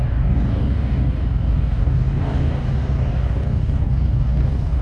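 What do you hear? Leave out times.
Large touring motorcycle engine running at low speed through a tight cone course, a steady low rumble that holds even throughout.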